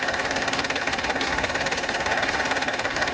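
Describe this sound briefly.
Cine film projector running: a steady mechanical whirr and clatter.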